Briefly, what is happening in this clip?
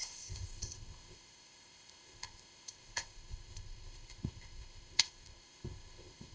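Scattered light clicks and taps of hands and a screwdriver working on a laptop's bottom case as it is taken apart.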